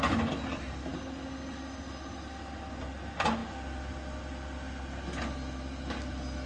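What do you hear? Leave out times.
Komatsu PC130 hydraulic excavator's diesel engine running steadily as it digs.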